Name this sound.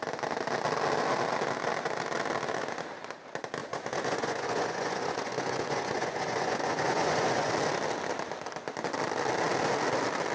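firecrackers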